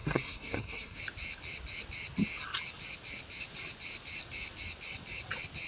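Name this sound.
insects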